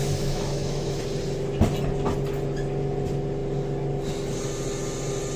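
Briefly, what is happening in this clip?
Steady running hum and rumble inside a city transit vehicle.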